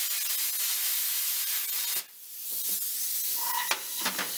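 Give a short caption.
Hypertherm plasma cutter cutting flat sheet steel.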